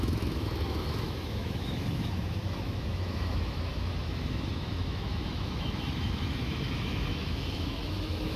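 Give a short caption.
Steady traffic on a busy multi-lane road: a low rumble of cars, buses and trucks.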